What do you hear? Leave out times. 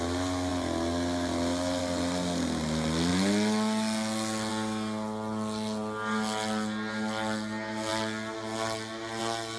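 RCGF 120cc gasoline engine and propeller of a Laser 230Z giant-scale RC plane, its pitch wavering up and down as the throttle is worked to hold the plane in a nose-up hover.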